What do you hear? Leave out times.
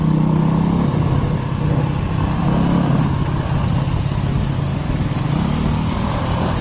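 2019 Beta 300RR Race Edition's two-stroke single-cylinder engine running under varying throttle while riding a dirt trail.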